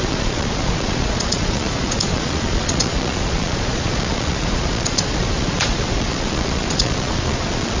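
Scattered computer mouse clicks and keyboard key presses, about seven short, sharp clicks over faint steady hiss.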